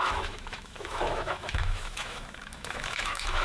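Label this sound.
plastic bag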